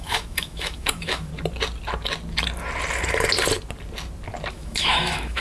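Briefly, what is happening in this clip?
Close-miked eating.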